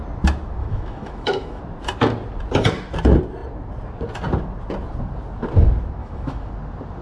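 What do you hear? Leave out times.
A few knocks and clatter.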